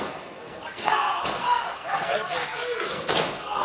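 Heavy thuds of wrestlers' bodies and feet on a wrestling ring's canvas, with spectators shouting; the loudest impact comes a little after three seconds in.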